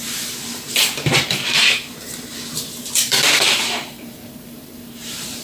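Sewing tools handled on a cutting table: a few light taps and rustles about half a second in, then a louder short clatter a little past halfway as a clear plastic pattern ruler is set down on the fabric. A faint steady hum lies underneath.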